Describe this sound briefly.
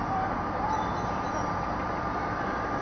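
Class 071 diesel-electric locomotive approaching slowly.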